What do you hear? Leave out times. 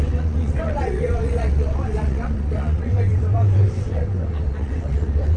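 Low engine rumble of a double-decker bus heard from inside on the upper deck as it pulls up and comes to a stop.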